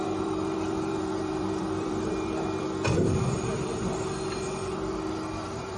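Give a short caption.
CNC lathe humming steadily with its spindle stopped.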